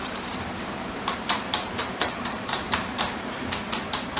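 A quick, uneven run of sharp, light clicks or taps, about five a second, starting about a second in.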